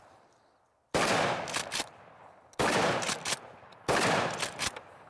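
Remington Tac-14 12-gauge pump-action shotgun firing buckshot: four loud shots a second and a half or so apart, each echoing away and followed by the short double clack of the pump being racked. At the start the echo of a shot just fired is still dying away.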